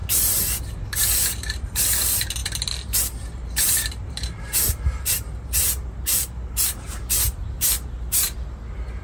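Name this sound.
spray can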